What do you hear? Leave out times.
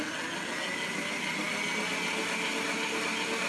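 Electric stand mixer beating cake batter with a wire whisk in a stainless steel bowl.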